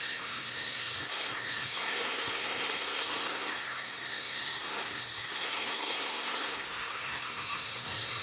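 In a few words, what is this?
angle grinder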